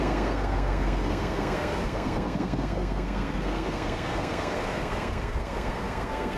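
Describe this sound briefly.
A diesel works train of yellow track-maintenance machines passing close by: a heavy low engine rumble with wheels running on the rails, fading as it moves away.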